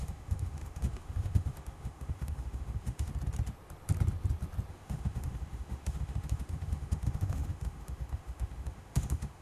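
Typing on a computer keyboard: a fast, irregular run of keystrokes with dull low knocks under them.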